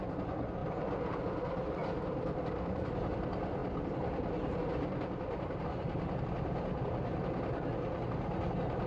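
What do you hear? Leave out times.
A 1992 Morrison-Knudsen 3200-series rapid transit car running at speed, heard from inside the car: the steady rumble of wheels on rail and the car's running noise.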